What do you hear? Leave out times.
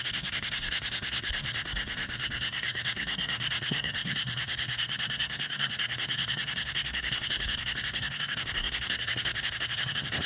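Stuart 10V model vertical steam engine running on compressed air at reduced pressure, its exhaust giving a rapid, steady hissing chuff.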